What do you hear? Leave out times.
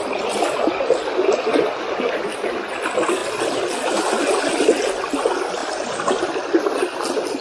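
River water running and gurgling close to the microphone.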